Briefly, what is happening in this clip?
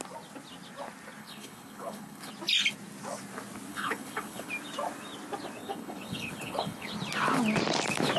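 Chickens clucking softly while pecking.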